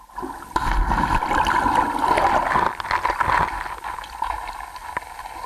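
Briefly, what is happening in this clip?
Muffled gurgling and sloshing of creek water heard through a submerged camera.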